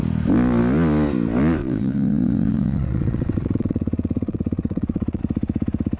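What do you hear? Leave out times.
Honda dirt bike engine heard close up from on board, revving up and falling back again and again as it is ridden. It is choppy.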